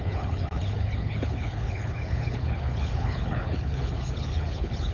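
Open-air ambience: a steady low rumble, with faint rapid bird chirps repeating about three or four times a second in the first half.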